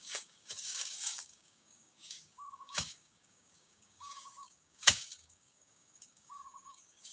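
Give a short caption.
Feet and hands rustling through dry leaf litter and forest undergrowth in several bouts, broken by about seven single sharp cracks of sticks.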